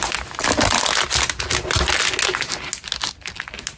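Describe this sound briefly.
Plastic snack packaging, a fruit-snack pouch and a tortilla pack, crinkling as it is handled.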